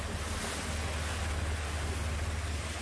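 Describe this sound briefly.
Wind buffeting the microphone and the rush of a sport-fishing boat's churning wake as the boat runs under way, over a steady low rumble.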